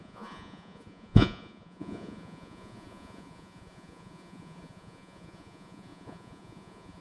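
Enameled cast iron cocotte being handled on a granite counter: one sharp, loud metal clank with a brief ring nearly one and a half seconds in, then a softer knock, over a faint steady hum.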